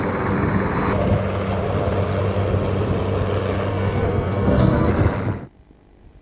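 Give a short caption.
Helicopter flying low over the sea, its rotor and engine running steadily.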